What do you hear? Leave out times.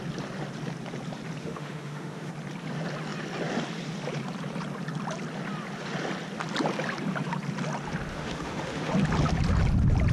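Small waves lapping and trickling over a pebble lake shore.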